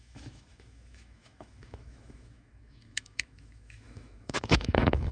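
Plastic fuse box cover of a Volkswagen Golf Mk3 being handled under the dashboard: two small clicks, then a burst of plastic clattering and rustling about three-quarters of the way through.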